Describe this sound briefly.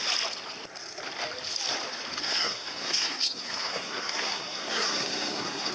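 Wind buffeting the microphone over water lapping and splashing against a small boat's hull on choppy sea.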